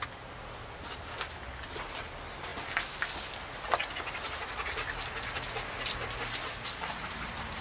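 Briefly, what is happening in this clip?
Insects droning in a steady high-pitched tone, with scattered sharp snaps and crackles of footsteps through brush and leaf litter.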